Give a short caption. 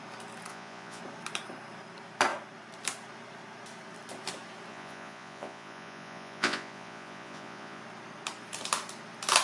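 Steady hiss with a low hum from a steamer pot on a gas burner.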